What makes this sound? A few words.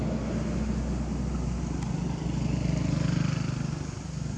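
motor vehicle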